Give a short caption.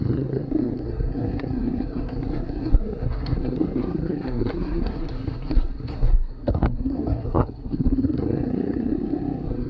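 Small single-cylinder four-stroke dual-sport motorcycle engine pulling at low speed along a rocky trail, its pitch rising and falling with the throttle.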